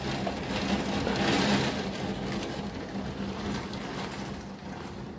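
Heavy thunderstorm rain and gusting wind heard from indoors through a closed window. The noise swells about one and a half seconds in and then eases off.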